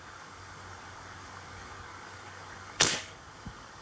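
A rubber-powered tiksay fishing spear being shot: one sharp snap about three seconds in, with a short decaying tail, over a steady faint background hiss.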